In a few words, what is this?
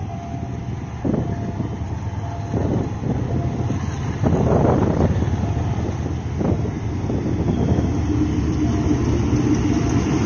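freight train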